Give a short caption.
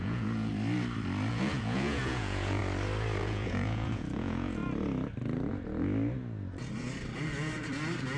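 Enduro dirt bikes revving hard under load as they climb a steep, loose dirt slope, the engine pitch rising and falling over and over.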